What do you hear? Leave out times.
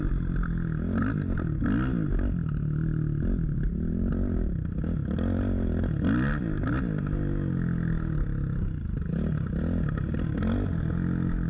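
Race ATV's engine revving up and down over and over as the rider works the throttle through a wooded dirt trail. Frequent knocks and rattles come from the quad bouncing over rough ground, close to an on-board camera.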